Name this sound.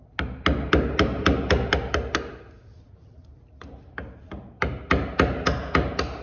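drill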